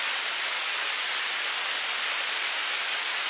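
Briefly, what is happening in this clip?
Staged-combustion liquid rocket engine firing steadily on a test stand: a loud, even rushing hiss that holds without change, with no pitch or pulsing in it.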